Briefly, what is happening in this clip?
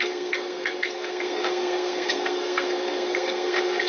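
Kitchen knife slicing firm raw meat on a cutting board.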